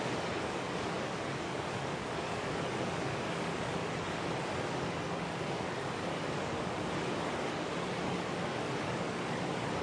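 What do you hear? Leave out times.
River rapids: white water rushing steadily over rocks and boulders, an even, unbroken rush of noise.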